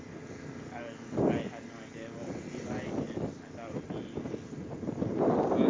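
Indistinct speech from a person talking to the group outdoors, broken by pauses; the voice grows louder near the end.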